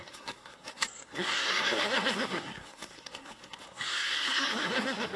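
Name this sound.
horse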